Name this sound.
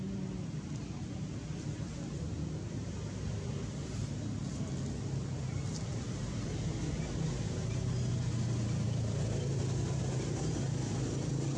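vehicle engine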